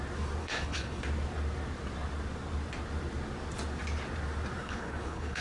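A metal spoon clicking and tapping as margarine is scooped from a plastic tub and dabbed onto chicken in a baking dish. There are about seven scattered sharp clicks, the loudest about half a second in and near the end, over a steady low hum.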